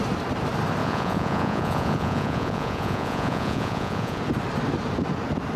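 Steady wind and road noise from a moving car, an even rush over a heavy low rumble.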